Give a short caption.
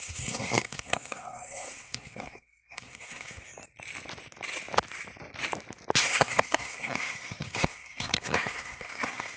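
Footsteps through dry fallen banana leaves and undergrowth: irregular crunching and crackling of dry leaves underfoot.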